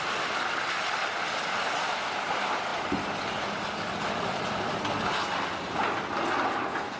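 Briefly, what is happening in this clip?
Building demolition by a hydraulic excavator: a steady din of machinery and breaking, falling debris.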